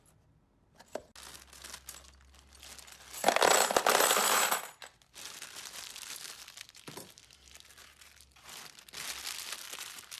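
Loose metal key blanks emptied from a small box into a plastic parts bin: a dense jingling clatter for about a second and a half near the middle, with lighter clinks and rattles of keys being handled before and after.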